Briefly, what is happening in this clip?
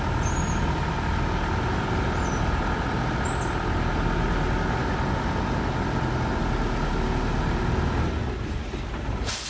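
Diesel engine of a TMT dump truck running steadily while its hydraulics tip the loaded bed to dump sand.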